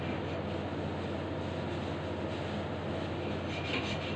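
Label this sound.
hand saw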